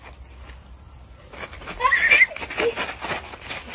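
A loud, high-pitched shriek about two seconds in, followed by choppy bursts of laughter.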